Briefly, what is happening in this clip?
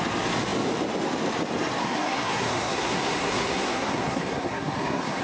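Kobelco hydraulic excavator's diesel engine running under load while it works its boom and bucket to load soil into a dump truck, with a couple of brief squeals.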